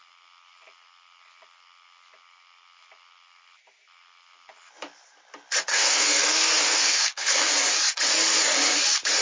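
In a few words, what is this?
drill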